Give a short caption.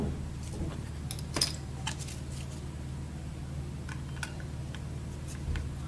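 Small clicks and taps of a precision screwdriver and small parts against the iPad's metal frame during screen repair work.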